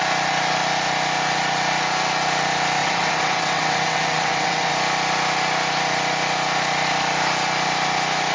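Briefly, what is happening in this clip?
Coleman Powermate Premium Plus 7200 portable generator's engine running steadily, powering a flux-core welder.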